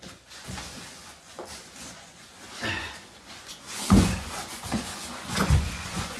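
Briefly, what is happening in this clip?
Cardboard cases of toilet paper being set down and shoved into a stack: a run of dull thumps and cardboard scuffs.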